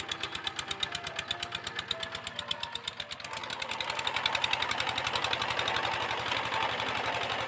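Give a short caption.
VST Shakti power tiller's single-cylinder diesel engine running steadily with a rapid, even chug of firing strokes.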